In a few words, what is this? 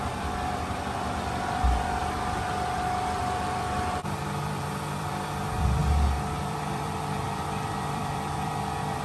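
car engine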